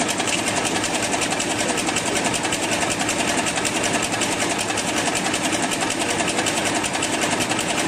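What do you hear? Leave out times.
LSD-400B automatic high-speed paper bag making machine running at production speed: a fast, even mechanical clatter that stays steady throughout.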